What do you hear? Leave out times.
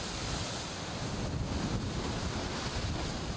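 Heavy surf breaking into a rocky sea inlet, with seawater pouring back off the rock ledges in a continuous rush.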